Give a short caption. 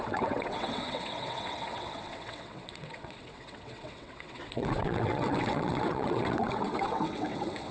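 Underwater recording of a scuba diver's breathing.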